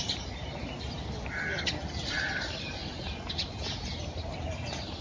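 Crows cawing: two short caws a little under a second apart, over a low steady rumble and a few light clicks.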